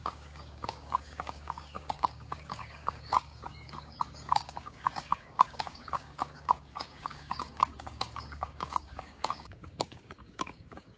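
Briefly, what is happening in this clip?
Hooves of two horses walking on a paved road.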